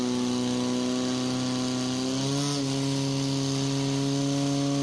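Portable fire pump engine running steadily under load as it pumps water through the hoses to the nozzles. Its pitch steps up slightly about two seconds in.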